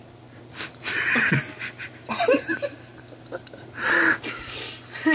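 A person's breathy, wheezing laughter in several short bursts. The loudest bursts come about three and a half seconds in and at the end.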